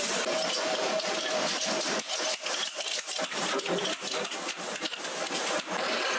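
Hand hammer striking thin steel rods on a steel anvil block in a quick, irregular run of sharp knocks. About five and a half seconds in, the knocks give way to a steady rushing noise.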